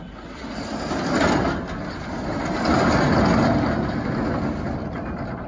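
Steel roll-up garage door being pulled down with a hook pole, its corrugated steel curtain running down the side tracks. The noise builds after the first half second, is loudest through the middle, and fades away near the end as the door closes.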